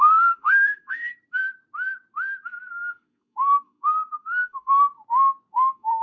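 Whistling of a short tune: about a dozen quick notes, each scooping up into pitch, in two phrases with a brief pause between them, the last note held longer with a slight wobble.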